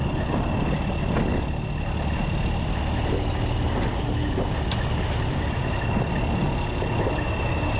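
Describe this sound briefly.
Heavy-duty tow truck's diesel engine running steadily under load.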